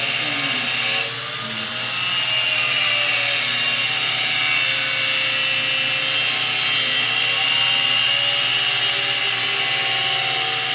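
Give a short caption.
Corded angle grinder spinning at speed and grinding metal, a steady motor whine under a loud, high-pitched rasp.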